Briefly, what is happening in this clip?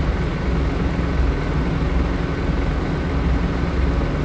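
Scania DC9 nine-litre five-cylinder diesel of a Scania K94UB city bus, heard from the passenger cabin, running low and steady as the bus slows through the lower gears of its ZF Ecomat automatic and settles to idle.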